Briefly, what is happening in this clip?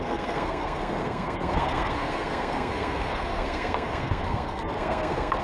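Water rushing and splashing along a catamaran's hull and in its churning wake as the boat sails through choppy water, with a few light knocks.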